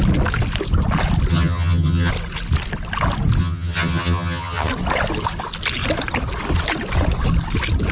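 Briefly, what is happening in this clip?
Kayak moving across choppy lake water: paddle strokes splashing and water slapping against the hull at irregular intervals, with wind rumbling on the microphone.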